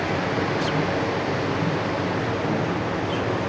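Steady, even hiss of room noise.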